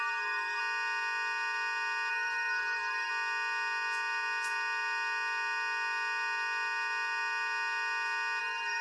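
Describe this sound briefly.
A steady drone of many held tones sounding together, with no change in pitch or loudness, and a few faint clicks scattered through it.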